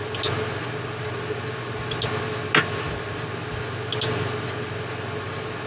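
Computer mouse clicking: three quick press-and-release double clicks spaced about two seconds apart, with one sharper single tick just before the middle, over a faint steady hum.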